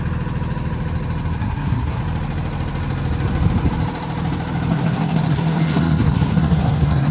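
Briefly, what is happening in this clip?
A 2012 Blue Bird Vision school bus engine idling steadily.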